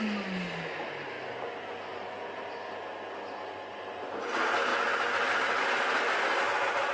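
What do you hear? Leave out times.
Shop vacuum running with a steady whine.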